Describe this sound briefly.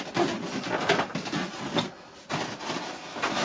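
Foam wing and fuselage of an RC model plane being handled and pushed together, with servo wires pulled through.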